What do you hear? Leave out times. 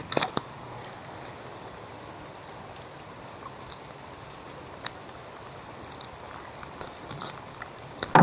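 Small boat with a gill net being hauled over the side.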